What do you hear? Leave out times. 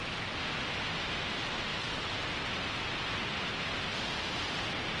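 Helicopter in steady flight: an even rushing noise of engine and rotor with a faint low hum underneath, unchanging throughout.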